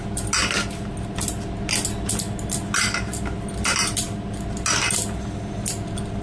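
Soft wheat-flour dough being kneaded by hand in a steel plate: a short clinking scrape about once a second as the hand presses the dough down, with the bangles on the wrist knocking against the plate. A steady low hum runs underneath.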